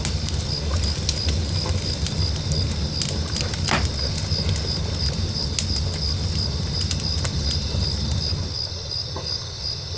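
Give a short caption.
Crickets chirping steadily as a night-time field ambience.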